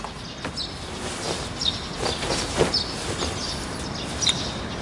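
Small birds chirping now and then in the background over a low, steady ambient hiss, with a few soft knocks.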